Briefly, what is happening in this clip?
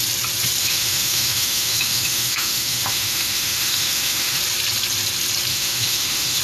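Chicken pieces frying in a pan with sautéed onions, tomatoes and garlic: a steady sizzle.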